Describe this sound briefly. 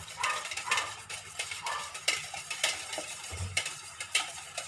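A metal utensil stirring chiffon cake batter in a stainless steel mixing bowl, with quick repeated scrapes and clinks against the bowl.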